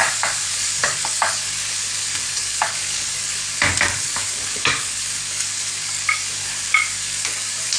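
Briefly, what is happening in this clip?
Diced onion frying in oil in a wok, a steady sizzle, with a wooden spoon stirring and scraping against the pan in frequent short clicks and taps.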